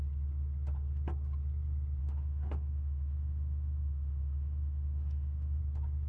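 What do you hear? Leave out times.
Morris Minor's four-cylinder engine idling steadily, with scattered light clicks as the dashboard push-buttons for the washer and wipers are pressed.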